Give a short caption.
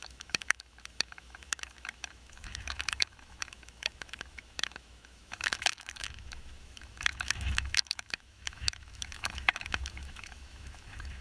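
Tropical-storm rain striking the GoPro camera as irregular sharp taps, over wind buffeting the microphone with a low rumble that swells in several gusts, each bringing a wash of rain hiss.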